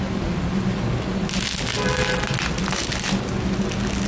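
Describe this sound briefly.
A slice of toast torn in half by hand.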